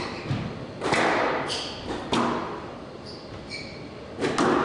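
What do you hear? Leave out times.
Squash rally.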